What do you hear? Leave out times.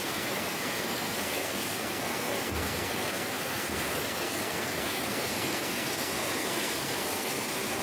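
Muddy floodwater rushing steadily across a tiled floor and spilling over its edges, a continuous even rushing noise.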